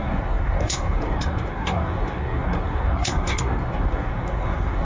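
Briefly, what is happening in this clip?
Bonsai shears snipping through thin stems.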